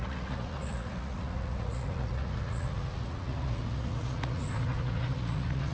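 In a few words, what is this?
birds, boat motor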